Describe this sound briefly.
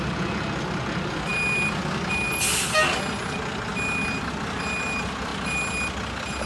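1992 Ford F-700 dump truck running while its dump bed is let down.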